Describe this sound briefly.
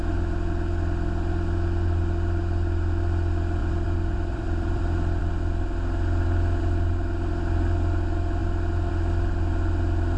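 Light aircraft's single piston engine and propeller droning steadily in flight, heard inside the cockpit as a loud, even low hum.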